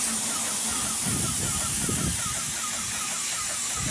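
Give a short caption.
Airless paint sprayer hissing steadily as paint is sprayed through a pole-mounted gun onto siding, with a fast, even ticking underneath and a few brief low bumps.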